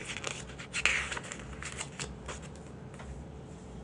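Paper pages of a CD lyric booklet rustling as they are handled and turned: a run of crisp rustles and ticks over the first two and a half seconds, loudest about a second in.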